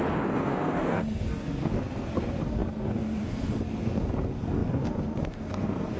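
Wind buffeting the microphone over water rushing along the hull of a sailboat under sail. The hiss thins out suddenly about a second in, and a faint steady hum runs underneath.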